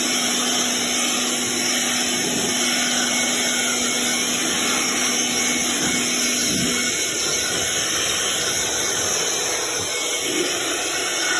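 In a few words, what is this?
air blower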